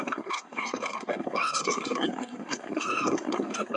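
A dog whining and whimpering in a rapid string of short, high, wavering cries.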